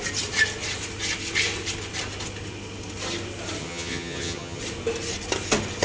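Metal baking trays and sponge cake sheets handled on a stainless steel table: light rubbing and knocks, with a few sharp clicks near the end, over a steady low hum.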